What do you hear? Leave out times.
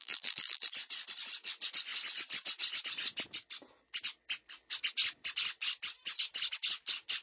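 Six-week-old Java finch (Java sparrow) chicks begging for food: a dense, rapid, high-pitched chorus of begging calls.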